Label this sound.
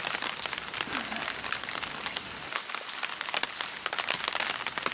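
rain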